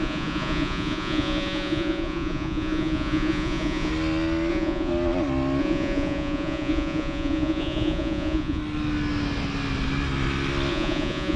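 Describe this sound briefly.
Bajaj Pulsar NS200's single-cylinder engine pulling the bike along, its note rising and falling over and over as the throttle is opened and closed.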